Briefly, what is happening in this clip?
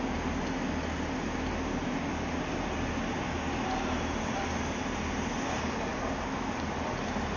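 Diesel multiple-unit trains standing at the platform with their engines idling: a steady low rumble.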